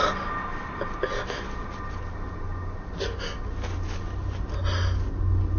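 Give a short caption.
A low rumbling drone that slowly swells louder, with a few short, sharp breaths from a man trying to keep quiet.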